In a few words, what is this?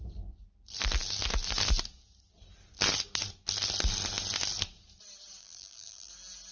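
welder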